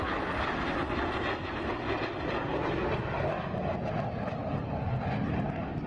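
Hawker Hunter jet making a display pass, its Rolls-Royce Avon turbojet giving a continuous loud jet noise. About three and a half seconds in, its pitch starts to sink slowly as the aircraft draws away.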